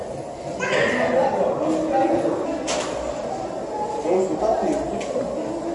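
Indistinct talking of people nearby, no words clear, with a couple of sharp clicks about three and five seconds in.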